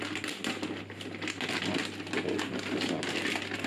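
Clear plastic bag crinkling and rustling in irregular crackles as hands pull it up and off a boxed device.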